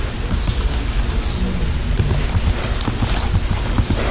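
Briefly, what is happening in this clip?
Scattered sharp clicks and taps throughout.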